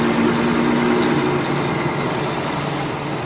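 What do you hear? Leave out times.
Nissan Diesel KL-UA452KAN city bus running along, its diesel engine note shifting in pitch as it drives.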